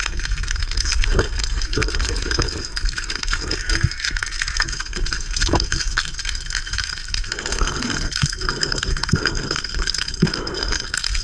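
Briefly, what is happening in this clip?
Underwater sound heard through an action camera's waterproof housing: a steady low rumble of moving water with many scattered small clicks and knocks.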